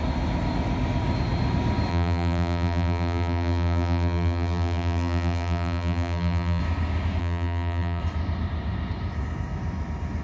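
GB Railfreight Class 66 diesel-electric locomotive passing at speed, its EMD two-stroke V12 diesel running with a steady low drone, with a container freight train behind it. About eight seconds in, the sound eases a little as the locomotive draws away and the container wagons roll past.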